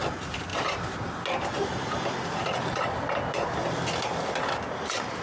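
Steel pry bar scraping and knocking against a rusted-on exhaust flange as it is levered off the pipe: irregular sharp metal taps and clicks over a rough scraping.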